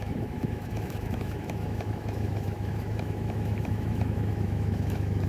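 Motorcycle engine running at a steady speed, heard from on the bike, with many light knocks and rattles from riding over a rough, broken path.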